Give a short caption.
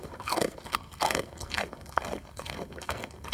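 A dog crunching and chewing a crisp tortilla chip.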